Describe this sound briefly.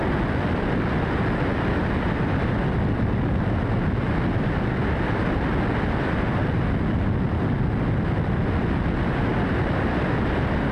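MD600N helicopter in cruise flight: loud, steady engine and rotor noise with no change in pitch or level.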